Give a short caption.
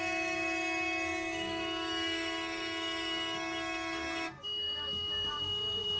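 Vehicle horns in a passing motorcade, held in long steady blasts.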